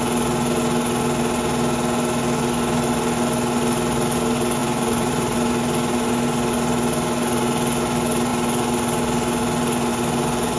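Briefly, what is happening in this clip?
Steady hum and whir of a film projector running, with no change in pitch or level.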